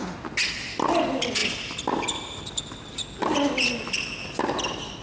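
Tennis rally on a hard court: the serve and groundstrokes crack off the rackets, and the ball bounces on the court, about every half-second to second. Sneakers squeak on the court surface and a player grunts on some strokes.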